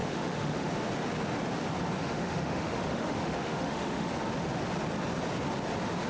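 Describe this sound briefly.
Steady rushing and churning of the Staten Island Ferry's propeller wake, with a low engine hum underneath that comes and goes.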